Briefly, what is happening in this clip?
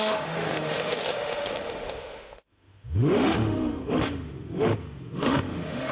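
Modified performance car engines accelerating hard one after another, revving up and dropping back through gear changes.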